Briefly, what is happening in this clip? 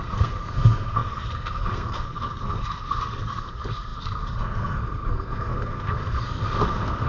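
Wind buffeting the microphone on a small boat at sea.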